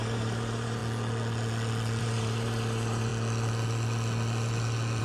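International Harvester 1255 XL tractor's diesel engine running steadily at an unchanging pitch, held after a pull.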